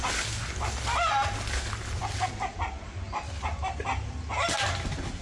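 Chickens clucking in short calls, with a drawn-out wavering call about a second in, and a short sharp sound near the end.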